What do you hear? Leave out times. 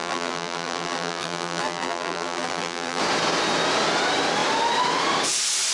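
New York City Subway R68A trains in an underground station: a loud, steady rumble and hiss of steel wheels on rail.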